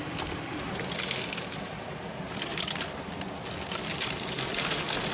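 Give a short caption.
Axial SCX10 III Jeep CJ-7 RC rock crawler clambering over boulders: tyres and chassis scrabbling, knocking and scraping on rock and crunching dry leaves.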